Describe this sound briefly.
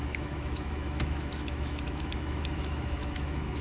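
Scattered faint metallic clicks and ticks as a precision screwdriver turns the small screws in a Buck Spitfire's aluminium handle, over a steady low hum.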